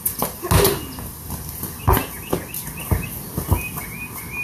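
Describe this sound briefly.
A basketball bouncing on the driveway, a handful of irregular thumps.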